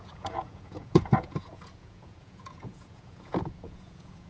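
A few short knocks and splashy thumps on a small fishing boat, a cluster just after a second in and another near three and a half seconds, over a low steady hum.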